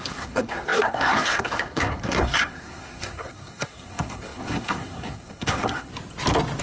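Plastic interior dash trim being handled and pried with a plastic trim tool: scattered clicks, small knocks and rubbing. The busiest stretch comes about one to two and a half seconds in, with another short flurry near the end.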